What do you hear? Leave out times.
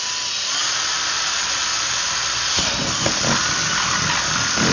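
Cordless drill boring into the wall of a plastic ventilation-duct tube, in two runs.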